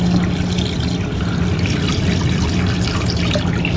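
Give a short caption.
Vinegar pouring in a steady stream from a plastic gallon jug into a plastic tub, splashing and trickling over submerged steel plates, with a steady low hum underneath.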